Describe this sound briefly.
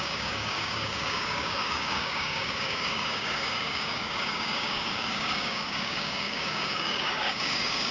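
Large vertical band saw ripping a pine plank, the blade cutting through the wood with a steady hiss.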